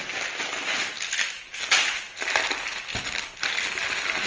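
Plastic sweet wrappers and packets crinkling and rustling as hands rummage through a box of wrapped chocolates, in irregular crackles.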